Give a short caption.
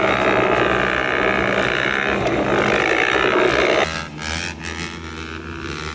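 Dirt bike engines running on the move, with a dense rushing noise.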